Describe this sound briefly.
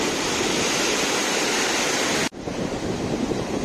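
Ocean surf washing onto a sandy beach: a steady hiss of breaking waves and foam.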